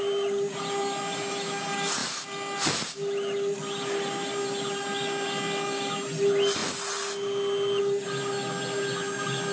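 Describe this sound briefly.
CNC router's 1.5 kW air-cooled spindle whining steadily at high speed.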